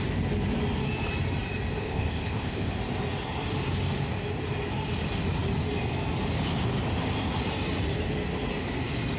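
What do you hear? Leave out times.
Norfolk Southern intermodal freight cars rolling past close by.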